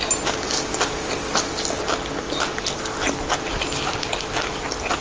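A person chewing fresh raw fiddlehead fern (phak kut), close to the microphone: a steady run of small, irregular crisp crunches and wet clicks.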